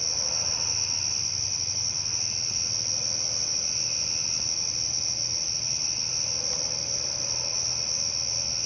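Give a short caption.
Night insect chorus: a steady, unbroken high-pitched trill.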